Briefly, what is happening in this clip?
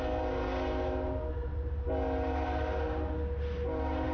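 Diesel freight locomotive's air horn sounding a long show-horn sequence.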